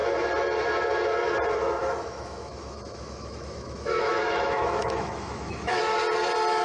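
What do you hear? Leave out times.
BNSF freight locomotive's air horn sounding a series of long blasts as the train approaches and passes a grade crossing at speed.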